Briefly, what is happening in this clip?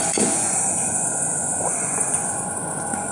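Manchurian balls deep-frying in hot refined oil in a kadhai.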